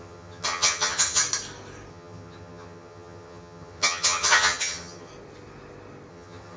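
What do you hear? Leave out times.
Metal spoon clinking and scraping against a small dish as taco sauce is spooned out, in three short bursts of quick clinks.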